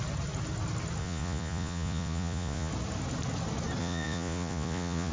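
Steady outdoor background noise, a low rumble with hiss over it, and a short high chirp about four seconds in.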